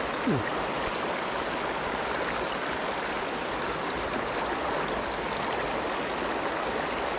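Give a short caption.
Small mountain stream running over rocks in a shallow riffle: a steady, unbroken rush of water.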